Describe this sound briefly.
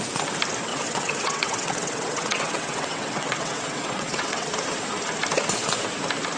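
Automatic small-bottle filling, plugging, capping and labeling line running: a steady mechanical clatter with frequent sharp clicks of bottles and moving parts.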